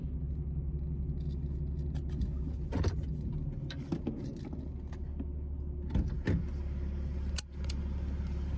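Diesel truck engine idling, heard from inside the cab, with a few clicks and knocks from inside the cab. The engine hum stops about a second before the end, and outside noise rises.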